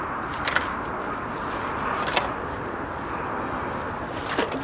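A hooked carp being brought into a landing net in shallow water: three short, sharp splashes, about a second in, midway and near the end, over a steady background noise.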